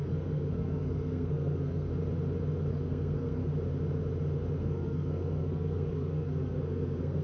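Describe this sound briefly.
Cabin drone of a Boeing 717-200 in flight, heard from a passenger seat: its rear-mounted Rolls-Royce BR715 turbofans and the airflow give a loud, steady rumble with a few constant low hums and no change in pitch or level.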